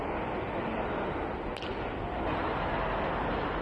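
Steady outdoor rushing noise at a baseball field, a little louder in the second half, with one sharp high click just under two seconds in.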